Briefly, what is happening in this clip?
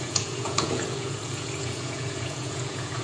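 Spring-roll-wrapped rice turon deep-frying in a pot of hot oil, a steady low sizzle.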